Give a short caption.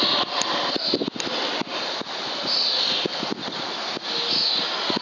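Outdoor ambience heard through a rifle scope's built-in microphone: a steady hiss with many small birds chirping throughout, and a few faint clicks.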